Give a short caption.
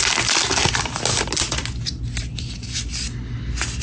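The shiny foil wrapper of a Magic: The Gathering draft booster pack being torn open and crinkled.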